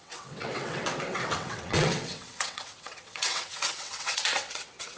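A sharp knock about two seconds in, then a run of crisp paper crinkling as a paper sachet of jam gelling powder is handled and torn open.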